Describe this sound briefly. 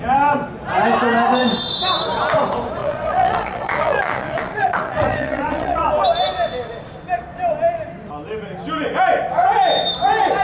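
Players' voices calling out across an open football pitch.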